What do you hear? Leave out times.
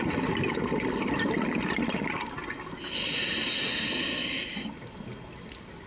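Scuba diver breathing through a regulator underwater.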